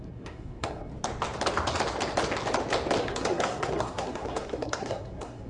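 A small group of people clapping by hand: a couple of lone claps, then a run of scattered applause from about a second in that thins out near the end.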